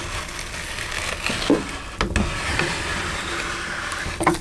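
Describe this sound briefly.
Scattered clicks, knocks and light handling noises of hard parts being set down and worked by hand.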